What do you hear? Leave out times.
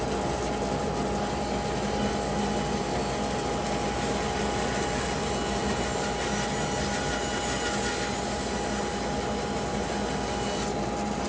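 Bandsaw running steadily, its blade cutting through a pecan log with a continuous rasping, rubbing sound over the steady hum of the machine.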